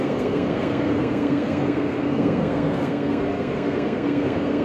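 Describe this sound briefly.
Alstom R160A subway car running along the track, heard from inside the car.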